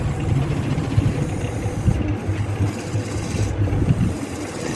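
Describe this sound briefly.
Wood lathe spinning a blue resin blank while a turning tool cuts it: a steady scraping rasp of shavings peeling off over the lathe's running hum.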